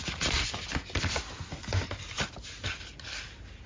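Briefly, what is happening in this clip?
Cardboard art-card folder being handled and laid on a wooden floor: a few sharp taps and clicks with soft rubbing and sliding.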